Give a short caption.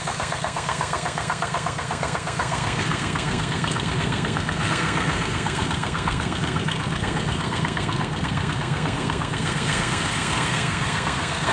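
MZC-4B threshing machine running under load, belt-driven by an engine with a steady, fast knocking beat and a constant hum, as sheaves are fed into the drum.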